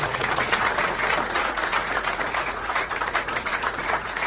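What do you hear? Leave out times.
Applause from a small standing crowd of people clapping, breaking out suddenly and going on steadily.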